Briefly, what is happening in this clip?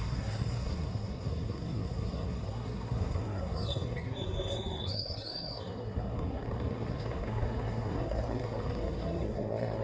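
Motorcycle and tricycle engines running in street traffic, with one passing close.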